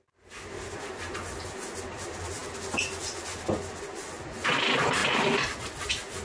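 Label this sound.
sprayer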